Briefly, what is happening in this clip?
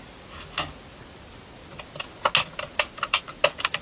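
Small metal clicks and clinks of a hex key working socket-head screws out of an old lathe's slide block.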